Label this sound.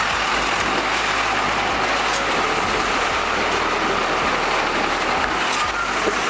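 truck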